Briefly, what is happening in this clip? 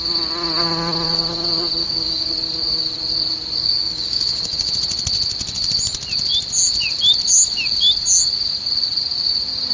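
Steady, high-pitched cricket chirring throughout.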